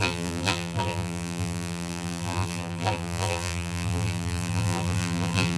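Fried rice sizzling in a wok as a metal spatula scrapes and clinks against the pan, a sharp click every second or so, over a steady low hum.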